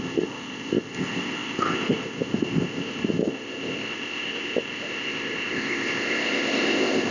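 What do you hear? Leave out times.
Beach ambience: wind buffeting the microphone and surf washing in.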